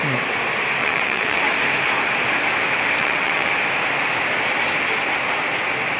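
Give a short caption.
Steady rain falling, an even hiss with no pauses.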